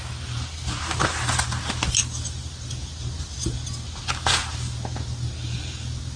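Paper journal pages handled and rustled, with one sharp metallic click about two seconds in as a metal binder clip is opened off the pages, and a softer paper crackle a couple of seconds later.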